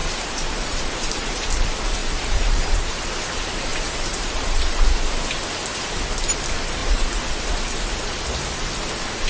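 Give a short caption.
Heavy rain falling steadily on a roof, a dense hiss with scattered sharp drop ticks.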